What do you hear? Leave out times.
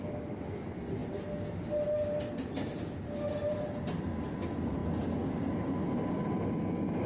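Tatra T5C5K tram running on its rails.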